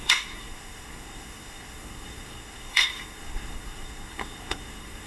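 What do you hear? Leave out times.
Flintknapping by indirect percussion on a stone preform.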